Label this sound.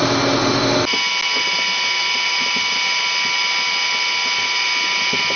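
welding arc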